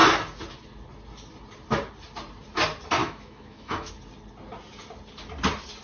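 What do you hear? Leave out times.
Rummaging in a fridge-freezer: a string of sharp knocks and clatters as items and shelves are handled.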